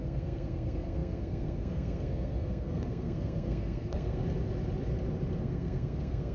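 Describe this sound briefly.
Jeep Wrangler driving on the highway, heard from inside the cabin: a steady engine and tyre rumble with a hum.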